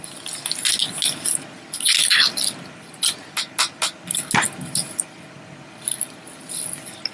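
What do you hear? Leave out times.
Strands of seed beads rustling and clicking against each other as the necklace is handled, in short irregular bursts.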